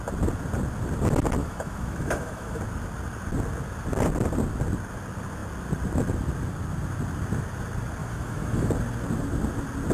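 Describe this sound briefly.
Wind rumbling on the microphone over the steady noise of road traffic, with frequent sharp knocks and gusts as the camera is carried.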